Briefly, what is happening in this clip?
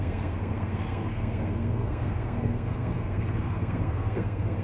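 Wind rushing over the microphone and water splashing, over a steady low engine hum.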